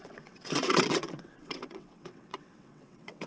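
Scrap items being shoved and shifted in a crowded car cargo area: scattered knocks and clatter of metal and plastic. About half a second in there is a louder scraping rustle lasting about half a second, with a few more knocks near the end.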